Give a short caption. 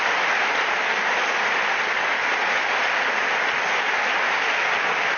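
Audience applauding, breaking out all at once and holding steady.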